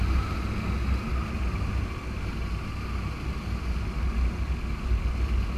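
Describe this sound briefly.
Motorcycle riding at steady speed: a continuous engine and wind rumble on the bike-mounted microphone, with a faint thin whine that sinks slowly in pitch.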